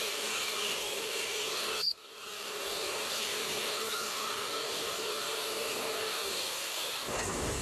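Steam locomotive hissing steam: a steady, high-pitched hiss that cuts out for a moment about two seconds in, then comes back.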